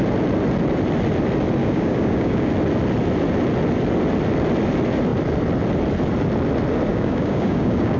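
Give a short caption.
Kawasaki Ninja 650 parallel-twin sport bike cruising at highway speed: a steady rush of wind on the microphone blended with the engine's even drone, holding the same level throughout.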